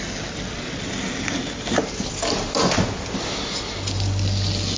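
Masking tape being peeled off watercolour paper: a faint peeling with a few small, sharp clicks.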